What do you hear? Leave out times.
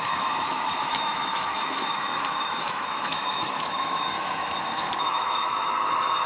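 Model freight wagons rolling past on the track with irregular sharp clicks from the wheels over the rail joints, over the steady diesel engine sound that the Bachmann Class 43's Loksound 5 sound decoder plays through its small speaker.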